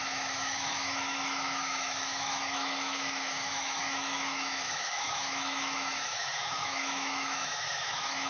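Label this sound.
hair dryer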